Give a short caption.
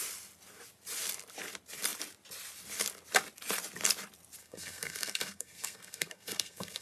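Hands squeezing soft, thick slime, with faint sticky clicks.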